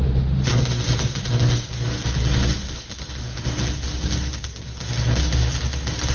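AC stick welder burning a 6013 rod: after a short click the arc catches about half a second in and crackles and sizzles steadily for about six seconds, then stops. The welder is set to run hot to burn through rust, over a steady low hum.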